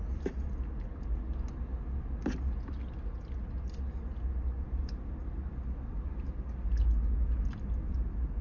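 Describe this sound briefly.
Scattered light clicks and taps of small objects being handled in a car's cabin.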